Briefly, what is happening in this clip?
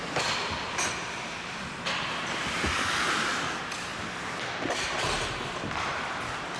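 Ice hockey play in a large indoor arena.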